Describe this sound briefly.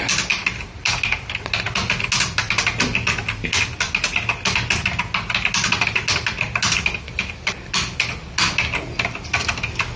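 Fast touch-typing on a computer keyboard: a quick, uneven stream of key clicks with a couple of brief pauses.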